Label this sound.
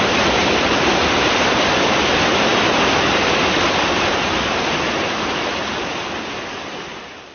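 waterfall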